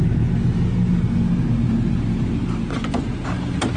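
Ford 6.7L Power Stroke V8 turbo diesel idling steadily, heard from inside the cab. A couple of sharp clicks come near the end.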